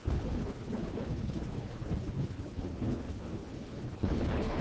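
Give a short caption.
Thunderstorm.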